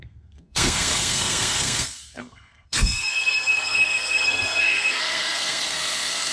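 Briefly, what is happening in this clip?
Compressed shop air hissing through a venturi vacuum coolant-fill tool on a truck's coolant reservoir, drawing a vacuum on the cooling system.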